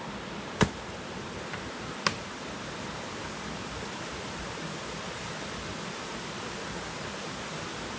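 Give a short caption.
Steady rushing of a jungle river.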